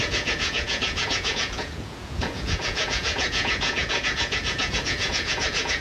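Small round file rasping back and forth in a shallow string-nock groove cut into the tip of a hickory bow, in rapid, even strokes with a brief pause about two seconds in.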